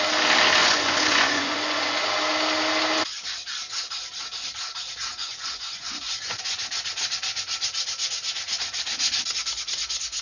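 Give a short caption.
An electric power tool's motor starting and running up to speed.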